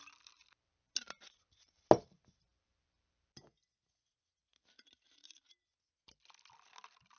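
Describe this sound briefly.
Wine pouring from a bottle into a wine glass in several short splashing pours, with sharp clinks of glass between them.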